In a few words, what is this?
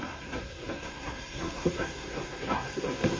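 steam locomotive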